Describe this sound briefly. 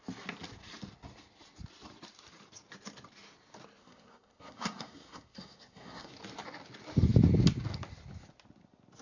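Cardboard boxes and packaging being handled: rustling, scraping and crinkling, with scattered clicks.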